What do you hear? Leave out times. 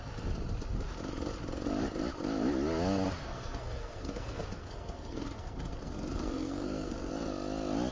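KTM EXC 300 two-stroke single-cylinder enduro engine being ridden.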